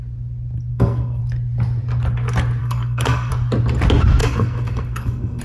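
Footsteps on a tile floor and a series of clicks and knocks as a back door is unlocked and opened, over a steady low hum.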